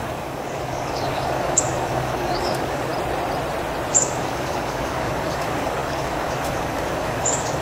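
Bush ambience: a faint, steady hiss with four short, very high chirps a couple of seconds apart and a few fainter high notes between them.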